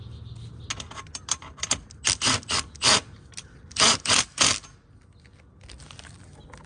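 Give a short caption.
A run of sharp clicks and scrapes from hand tools working grounding wire and metal fittings.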